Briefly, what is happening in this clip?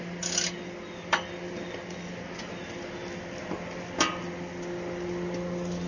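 Irregular metallic clinks and clanks, some in quick clusters, from steel parts being handled while the red steel work table is fitted to an electric log splitter. A steady low hum runs underneath.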